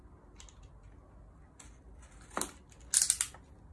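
Box cutter slicing the seal on a small cardboard box: short scrapes about two seconds in, with the loudest run of cutting near the end.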